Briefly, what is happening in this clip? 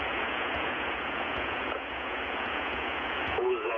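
Shortwave broadcast of the Russian 'Buzzer' station UVB-76 over radio static.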